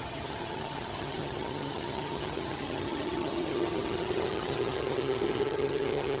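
An electric train's motors whine, rising steadily in pitch and growing louder from about one and a half seconds in, as the train accelerates. Beneath it is the steady running noise of a Mitsubishi escalator.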